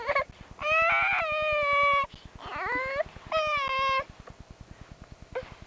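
An eight-month-old baby girl vocalizing in high-pitched, drawn-out squeals: four of them, a short one, a long held one lasting over a second, one that rises in pitch, and another held one.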